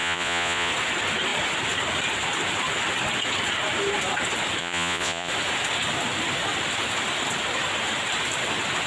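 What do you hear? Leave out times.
Heavy rain falling steadily on a wet concrete yard and fencing, a continuous hiss dotted with sharp splats of drops striking nearby.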